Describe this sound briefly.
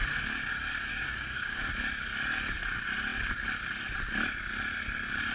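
KTM dirt bike engine running hard while riding a gravel track, with wind on the microphone and a few knocks from bumps.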